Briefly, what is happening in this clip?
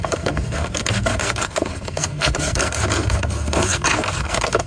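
Knife blade cutting through a thin plastic drinks bottle, the plastic crackling and clicking as it is sawn and bent.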